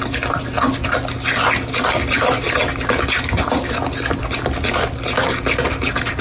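A utensil stirring and scraping through thick, wet oatmeal batter in a stoneware mixing bowl, in many quick, irregular strokes.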